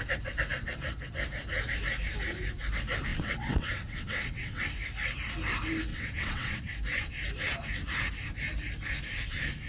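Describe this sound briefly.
Coloured pencils shading on paper.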